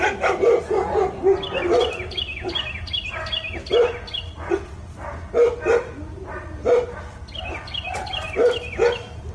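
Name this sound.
dog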